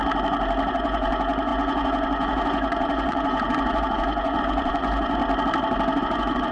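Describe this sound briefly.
ATV engine running at a steady low speed, a constant drone that holds its pitch throughout.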